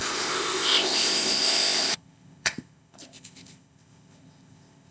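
A steady rushing hiss that stops abruptly about two seconds in, followed by one sharp click and a few faint ticks.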